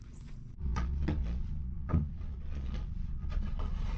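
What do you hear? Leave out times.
Lumber being handled and worked.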